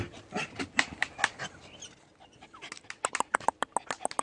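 A quick, even run of sharp tongue clicks, about seven a second, starting about three seconds in, used to call a puppy over. A few softer clicks come before it.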